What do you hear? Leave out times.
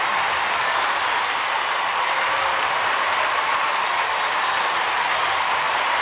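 Audience applauding steadily after an award winner is announced.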